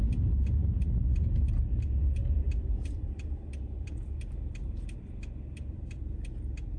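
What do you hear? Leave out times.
Heard from inside a car: low engine and road rumble eases as the car slows to a stop.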